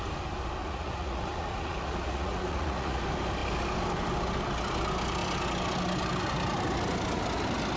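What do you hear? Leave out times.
Two British Rail Class 37 diesel locomotives working in multiple, their English Electric V12 engines giving the typical Class 37 "tractor" thrash under load.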